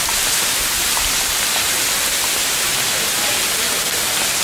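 Steady, even hiss of noise, strongest in the high range, with a few faint ticks.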